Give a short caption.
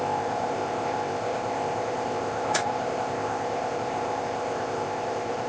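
Induction forge heater running with a steady hum of several fixed tones.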